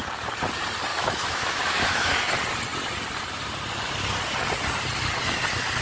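Traffic on the move: motorbike and scooter engines running, with a steady low engine rumble under road and wind noise.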